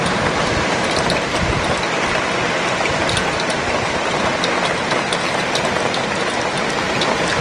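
Light rain falling: a steady hiss with scattered drops ticking on nearby surfaces.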